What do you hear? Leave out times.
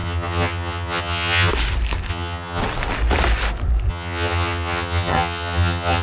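Rustling and crinkling with scattered light clicks and knocks from handling the plastic rear diffuser of an aftermarket body kit, over a low rumble.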